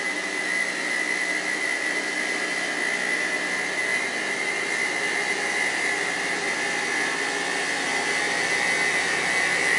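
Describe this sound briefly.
Rail grinding vehicle grinding the rail head with its rotating grinding stones, a steady grinding noise with a strong high-pitched whine over the machine's running engine.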